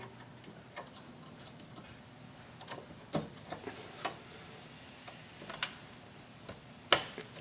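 Scattered small clicks and taps of an OCZ RAM stick being worked into a motherboard memory slot, with one sharp snap near the end as the slot's retention clip latches and the module seats.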